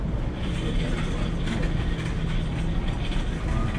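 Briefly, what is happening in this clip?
Shopping cart rattling as it is pushed along, over a steady low hum, with faint talk in the background.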